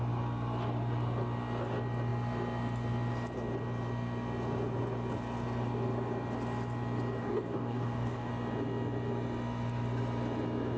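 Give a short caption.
Industrial vacuum running steadily at full suction with a constant low hum, drawing Portland cement powder through a 2-1/2-inch hose from a steel drum. The powder rushing into the hose adds an uneven rushing sound and scattered ticks.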